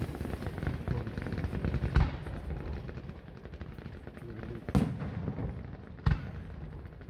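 Fireworks display: a steady rapid crackling of firework effects, broken by three louder single bangs of bursting shells, the last two about a second apart.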